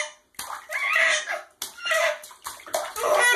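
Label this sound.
baby laughing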